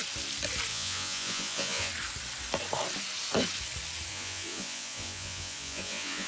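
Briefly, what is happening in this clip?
Chopped onion and raw chicken pieces sizzling and frying in a hot carbon-steel wok.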